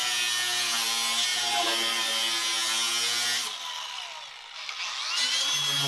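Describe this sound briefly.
Angle grinder with a cutoff wheel cutting through a metal skid plate, running steadily at a high whine.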